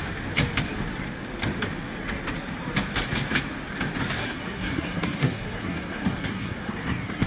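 Ride-on miniature train rolling along its small-gauge track, a steady rumble with the wheels clicking irregularly over the rail joints.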